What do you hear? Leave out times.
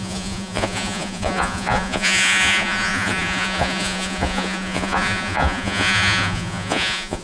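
Pizza dough being flipped and pressed in a ceramic-coated frying pan with a wooden spatula.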